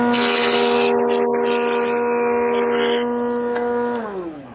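Benchtop jointer's motor running with a steady high whine while a spruce board's edge is fed over the cutterhead, the cutting noise lasting about three seconds. About four seconds in the jointer is switched off and the motor winds down, its pitch falling away.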